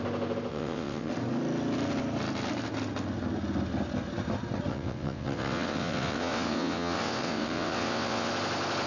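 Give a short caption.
Custom chopper motorcycle's engine being revved hard, its pitch gliding up and down.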